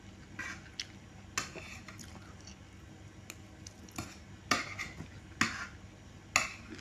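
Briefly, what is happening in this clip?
Pencil scratching on paper in short strokes.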